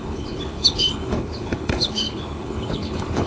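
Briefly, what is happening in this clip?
Goldfinch chirping.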